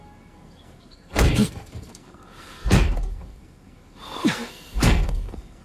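Four heavy thuds about a second and a half apart: palms striking the side of a large wooden tub full of water.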